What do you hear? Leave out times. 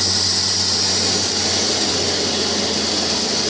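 Jeep driving along a road: a steady engine drone with tyre and wind noise, heard as a constant low hum under a strong hiss.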